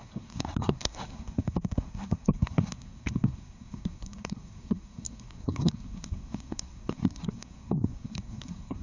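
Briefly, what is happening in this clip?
Muffled underwater sound picked up by a phone sealed in a plastic waterproof pouch.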